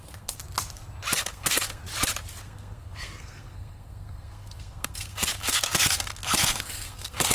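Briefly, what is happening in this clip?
Airsoft rifles firing several rapid bursts of quick sharp cracks, with single shots between the bursts.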